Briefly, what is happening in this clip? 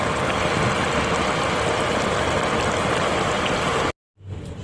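Pork and a pig's trotter boiling hard in a pot.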